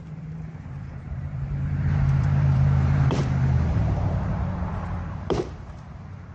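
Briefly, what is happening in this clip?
Axe chopping into a fallen tree branch.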